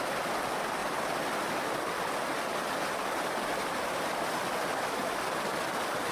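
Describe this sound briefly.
Shallow river rushing steadily over rocks in small rapids.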